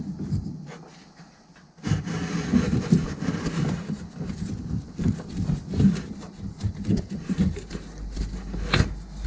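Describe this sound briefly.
Gloved hands and a new ribbed auxiliary belt rubbing and knocking against the engine's pulleys and brackets as the belt is worked into place, with scattered short clicks.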